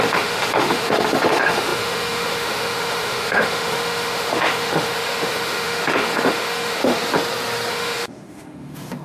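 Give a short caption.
Sharp wooden knocks and taps from pieces of pallet wood being handled and fitted, scattered irregularly.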